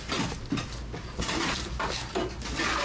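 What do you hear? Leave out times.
Irregular scraping and clattering of tools working a mix of sand, gravel and cement, many short strokes, over a steady low hum.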